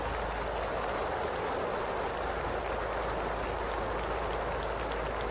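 Loud, steady rushing noise with a low hum underneath, even throughout, with no pitch or rhythm.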